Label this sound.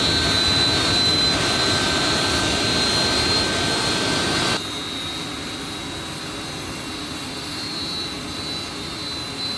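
jet engine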